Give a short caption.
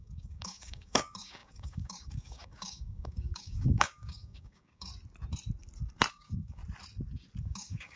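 Sledgehammer striking steel wedges driven into a row of drilled holes in a granite block, splitting the stone by the plug-and-feather method.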